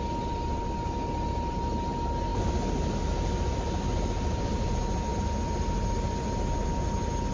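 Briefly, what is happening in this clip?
Helicopter engine and main rotor running on the ground before takeoff, heard from inside the cabin: a steady low rumble with a constant high whine.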